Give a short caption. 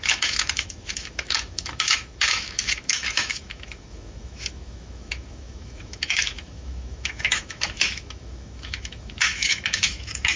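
Diecast metal model car, a Toyota GR Supra race car, being handled: irregular small clicks and clacks of its opening doors and metal body against fingers, nails and other model cars.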